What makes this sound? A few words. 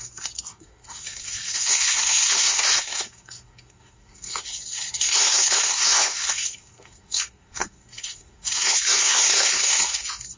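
paper tearing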